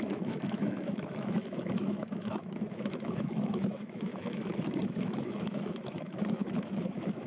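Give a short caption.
Steady underwater rumble picked up by a submerged camera, with many small clicks and ticks throughout.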